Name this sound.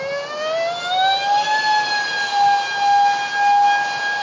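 ducted fan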